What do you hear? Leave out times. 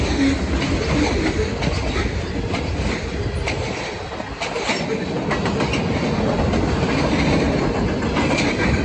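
Freight train cars (gondolas, tank cars, flatcars) rolling past close by. Steel wheels rumble steadily on the rail, with a continuing clatter of knocks as the wheels cross the rail joints.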